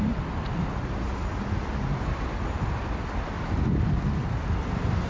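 City street ambience: a steady low rumble of passing traffic, swelling briefly about four seconds in.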